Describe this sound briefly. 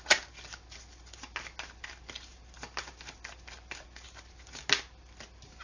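A tarot deck being shuffled by hand.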